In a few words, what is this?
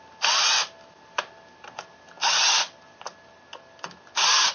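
power driver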